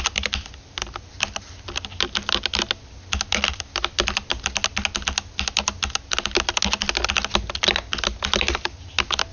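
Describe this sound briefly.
Keychron K8 Pro mechanical keyboard with Gateron G Pro Red linear switches and PBT double-shot keycaps, typed on at a brisk steady pace: a dense run of key clacks broken by a few short pauses.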